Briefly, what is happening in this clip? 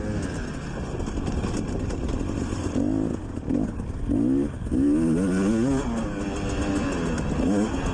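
250-class dirt bike engine running hard under the rider, its pitch rising and falling over and over as the throttle is worked and gears are changed along a rough trail. Heard close up from a camera mounted on the bike.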